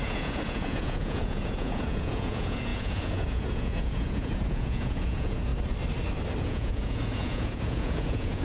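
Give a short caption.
Double-stack intermodal container well cars of a freight train rolling past close by: a steady rumble and clatter of steel wheels on the rails.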